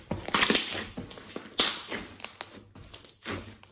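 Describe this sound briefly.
Thick glossy slime with clay and glitter mixed in, squeezed, poked and stretched by hand: bursts of sticky clicks and pops as trapped air is pressed out, with short quiet pauses between handlings.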